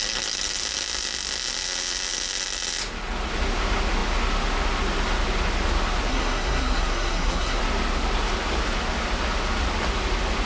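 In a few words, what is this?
welder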